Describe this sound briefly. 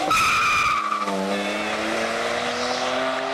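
A twin-turbo EcoBoost V6 Ford Flex and a turbocharged BMW launching side by side at full throttle.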